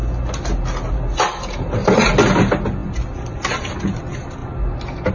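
Muffled audio from store surveillance footage: a steady low hum with scattered clicks and knocks, and a louder cluster of knocks and rustling about one and a half seconds in.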